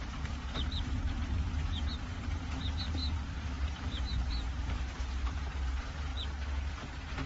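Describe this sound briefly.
Young chicks peeping in short clusters of soft, high chirps while pecking at a corn cob, with a few light taps. A steady low rumble runs underneath.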